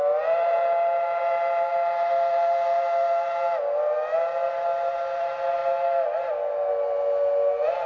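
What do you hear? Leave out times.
Steam locomotive's chime whistle blown in two long blasts, several tones sounding together.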